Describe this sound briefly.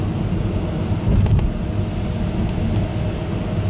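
Car driving, heard from inside the cabin: steady road and engine noise with a constant hum, and a few brief knocks along the way.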